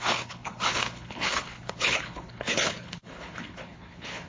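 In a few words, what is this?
mixing bowl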